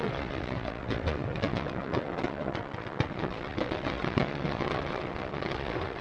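Aerial fireworks firing fans of comets: a rapid, dense run of pops and crackles over a steady rush of noise.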